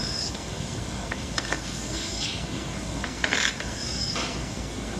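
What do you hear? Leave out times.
Irregular clicks and knocks of screws and hard plastic parts being handled as the screws come out of a HUINA 1561 RC fire truck's plastic chassis.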